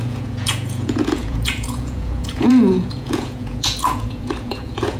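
A mouthful of shaved-ice dessert being chewed close to the microphone: a run of small wet smacks and crisp clicks. About halfway through there is one short hum of the voice.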